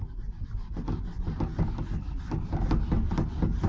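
Whiteboard eraser rubbed in rapid back-and-forth strokes across a whiteboard, wiping off marker writing.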